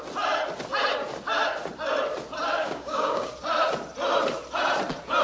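A large group of voices shouting together in a steady unison beat, about two shouts a second: a martial arts class's drill chant.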